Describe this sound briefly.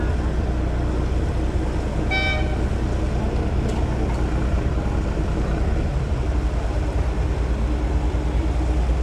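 Steady low rumble of a running engine.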